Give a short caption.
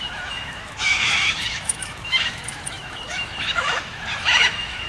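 Horse eating chaff and grass off the ground.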